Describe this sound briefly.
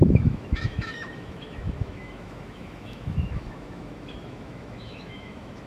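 Male American bittern's deep, gulping display call.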